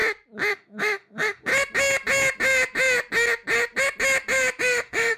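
Acrylic Jase Robertson Pro Series double-reed duck call blown in a long run of about twenty loud quacks, roughly three a second, the notes drawn out in the middle and getting shorter and quieter near the end. The acrylic gives a more scratchy tone than the wooden version, suited to getting passing ducks' attention.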